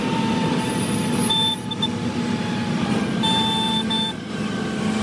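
Heavy truck running along the highway: steady engine and road noise, with short high-pitched tones that come and go several times.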